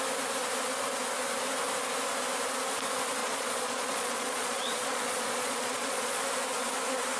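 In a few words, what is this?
honey bees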